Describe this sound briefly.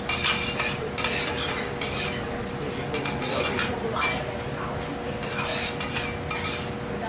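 Metal teppanyaki spatulas clicking and scraping on a steel griddle in frequent irregular strokes, over a steady low hum.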